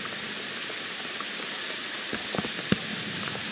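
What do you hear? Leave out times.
Soft monsoon rain falling on forest foliage: a steady hiss with many separate close drops ticking and dripping, coming a little more often later on.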